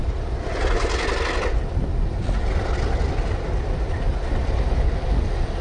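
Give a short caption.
A freight train hauled by ALCO diesel locomotives rolls past with a steady, loud low rumble and clattering wheels.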